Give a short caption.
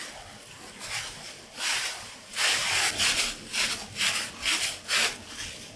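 Thin disposable plastic gloves crinkling and rustling as hands squeeze cooked rice into a firm ball.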